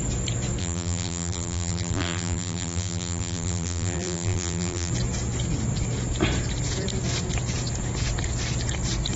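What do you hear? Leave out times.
Cat licking and chewing a watermelon slice: faint, irregular wet smacks and clicks, a few a little louder than the rest, over a steady low hum.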